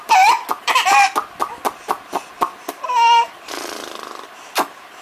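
Baby's short high-pitched squealing vocalizations, twice in the first second and a half and once more near the middle, over a run of quick light clicks or taps at about five a second.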